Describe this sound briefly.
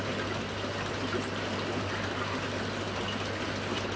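Aquarium water circulating with a steady trickling hiss and a low steady hum, typical of a tank's filter or pump running, with a few short clicks now and then.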